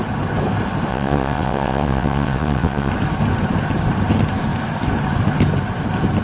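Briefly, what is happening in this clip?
Steady wind rushing over a bike-mounted action camera's microphone at about 26 mph on a road bike, mixed with tyre and road noise.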